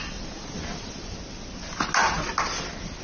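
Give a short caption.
Handling noises from an opened set-top box's metal chassis being shifted about on a carpet.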